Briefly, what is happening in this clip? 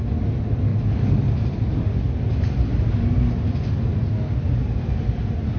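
Steady low rumble of a moving road vehicle heard from inside its cabin, with scattered light rattles and clicks.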